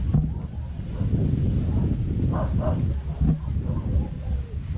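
Strong wind buffeting the microphone, a heavy low rumble throughout, with a few short distant calls over it.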